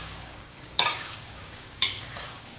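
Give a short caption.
Metal spatula scraping and knocking against a metal wok as tempe balls in a thick sauce are stirred, in about eight irregular strokes.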